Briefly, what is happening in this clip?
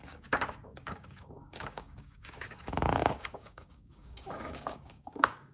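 Pages of a large paperback colouring book being turned by hand, a series of light paper rustles and flicks.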